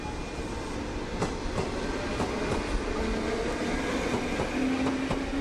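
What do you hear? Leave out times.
JR West 201 series electric train pulling away and accelerating.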